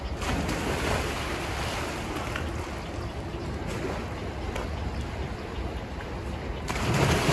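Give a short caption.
Steady rushing water noise.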